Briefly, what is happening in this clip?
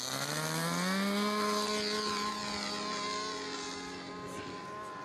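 O.S. 46 LA two-stroke glow (nitro) engine on a Multiplex Gemini RC biplane throttling up for takeoff.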